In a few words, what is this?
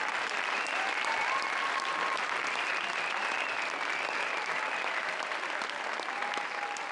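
audience applause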